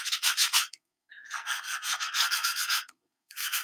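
Pencil scratching on sketchbook paper in quick back-and-forth sketching strokes. The strokes come in three runs with short pauses between them.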